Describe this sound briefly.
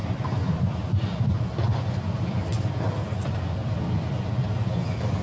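Outdoor background noise: a steady low rumble with faint, indistinct voices.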